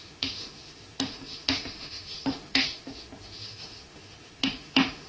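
Chalk writing on a chalkboard: faint, irregular short taps and scratches as each stroke is written.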